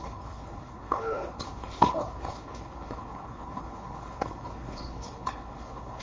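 Tennis rally on a hard court: a sharp crack of racket on ball about two seconds in, the loudest sound, with fainter ball hits and bounces and footsteps around it.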